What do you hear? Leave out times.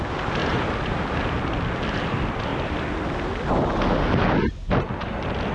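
Loud wind rushing and buffeting over a skydiver's helmet-camera microphone during flight under an open parachute canopy.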